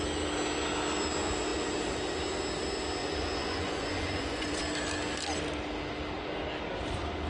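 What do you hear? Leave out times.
Hydraulic pump of a radio-controlled three-axle tipper truck whining steadily as it raises the dump bed and tips out a load of soil.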